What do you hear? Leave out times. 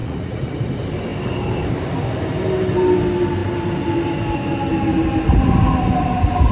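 Korail 371000-series electric multiple unit running in past at close range: traction motors whining in several tones that slide down in pitch as the train slows, over wheel and rail rumble.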